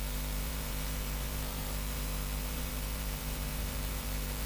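Steady electrical mains hum, a stack of constant low tones, with a light hiss underneath.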